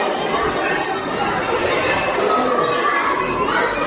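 Many children's voices chattering and calling at once, with no single speaker standing out.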